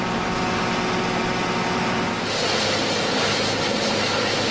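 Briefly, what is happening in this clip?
A Road Twister 2000 concrete fine-milling machine running steadily, its engine and milling head working the concrete pavement.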